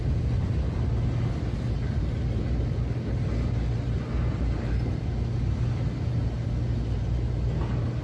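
Slow-rolling rail train of flatcars passing close by: a steady low rumble with a constant low hum underneath.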